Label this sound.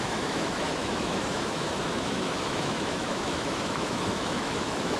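river rapids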